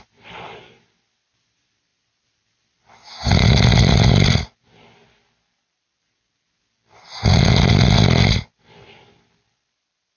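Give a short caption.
A person snoring in a slow, regular rhythm.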